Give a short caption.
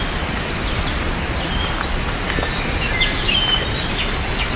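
Woodland birds chirping and trilling over the steady rush of a forest stream.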